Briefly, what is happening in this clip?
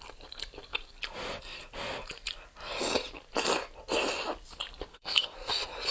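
Close-up eating sounds of a person slurping and chewing noodles and meat from a spicy hotpot broth. The wet mouth noises and crunchy bites come in irregular bursts.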